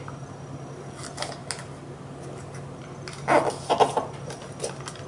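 Sheet of origami paper rustling and crinkling as fingers fold it over and press the crease flat, in a few short scrapes, the loudest a cluster about three and a half to four seconds in.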